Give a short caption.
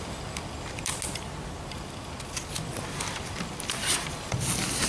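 Adhesive tape pulled off the roll in a quick run of short, sharp rips.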